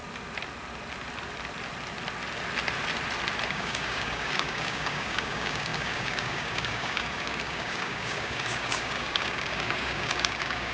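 Model freight train rolling along the track: a steady clatter of wheels with many small clicks over the rail joints, growing louder about one and a half seconds in as the train pulls away and the cars pass close by.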